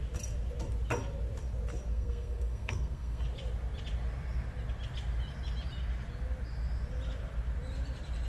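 Park ambience: small birds chirping here and there over a steady low rumble, with two sharp knocks, about one and three seconds in.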